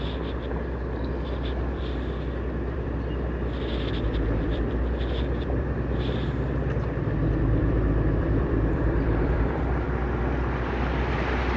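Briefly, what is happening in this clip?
River express boat's engine droning steadily as the boat approaches, getting gradually louder.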